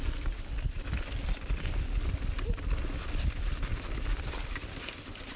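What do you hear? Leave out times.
A mountain bike descending fast over a leaf-strewn dirt trail: tyres crunching through dry leaves, the frame and drivetrain rattling over bumps, and wind buffeting the camera microphone.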